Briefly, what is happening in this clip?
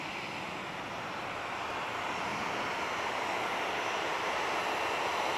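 Boeing 737-800's CFM56 turbofan engines running at taxi power: a steady jet rush with a thin fan whine on top.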